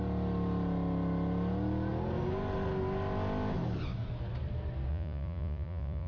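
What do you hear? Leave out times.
Turbocharged small-block Ford V8 in a Fox-body Mustang drag car revving.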